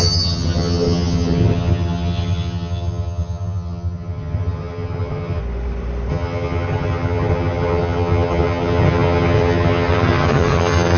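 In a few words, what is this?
train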